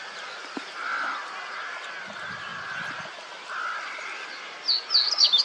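Distant birds calling: a soft arching note repeated every second or so, with a quick run of high, sharp chirps near the end.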